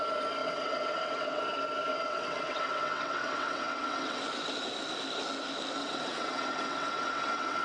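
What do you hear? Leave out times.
Stainless colloid mill running under load, grinding nuts into butter: a steady motor sound with a high whine held throughout.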